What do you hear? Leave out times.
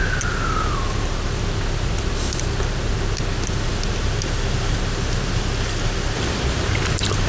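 Small clicks and taps of a wire being handled and soldered onto a blade fuse held in pliers.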